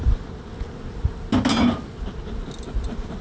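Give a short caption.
Honeybees buzzing steadily around an open hive. A few sharp knocks of hive parts being handled cut through it.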